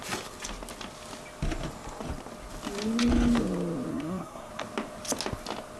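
A house cat giving one low, drawn-out growling yowl of about a second and a half near the middle, a wary reaction to a new kitten at the door, among scattered light clicks and taps.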